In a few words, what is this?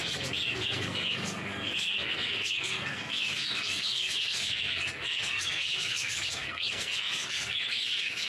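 budgerigar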